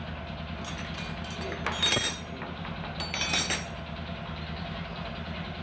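Honda Supra 125's single-cylinder four-stroke engine idling steadily with a rough mechanical noise, which the mechanic blames on a worn connecting rod and clutch housing. Two short metallic clinks come about one and a half and three seconds in.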